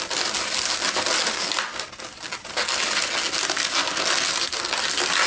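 Latex twisting balloons rubbing against each other and against the hands as they are twisted and worked together, a dense scratchy rubbing that eases for a moment about two seconds in.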